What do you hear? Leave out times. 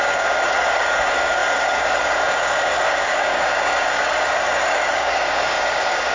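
Handheld heat embossing gun running steadily: a constant rush of hot air with a thin steady whine from its fan motor, melting black embossing powder on stamped cardstock.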